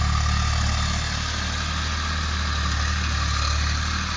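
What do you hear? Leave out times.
Eicher 380 tractor's diesel engine running under load as it pulls a cultivator through waterlogged mud.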